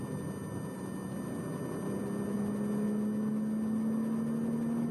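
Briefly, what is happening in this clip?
1981 Porsche 911SC's air-cooled 3.0-litre flat-six engine accelerating hard, heard from inside the cabin: its pitch climbs in several long pulls broken by gear changes, over steady wind and road noise.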